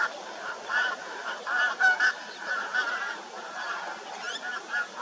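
A flock of waterfowl honking, many short calls overlapping, loudest about halfway through.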